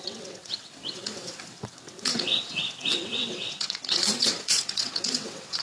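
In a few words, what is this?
dove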